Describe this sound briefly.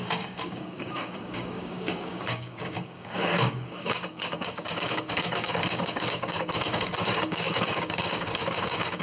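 1936 L.C. Smith & Corona Standard portable typewriter being typed on: fast runs of keystrokes, the typebars clacking against the platen.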